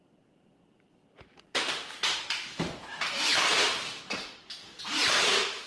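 Plank flooring being laid by hand. After a quiet start come several sharp knocks and clicks, then two longer rasping sounds of about a second each that swell and fade.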